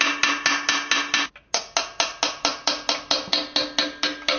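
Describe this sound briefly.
Hammer striking a steel punch against the steering-stem castle nut of a Honda CBR1000RR to drive it loose.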